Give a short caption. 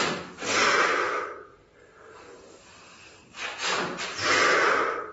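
A man breathing hard under exertion during barbell squats in a Smith machine.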